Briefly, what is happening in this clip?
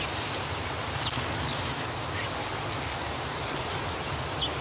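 Outdoor ambience.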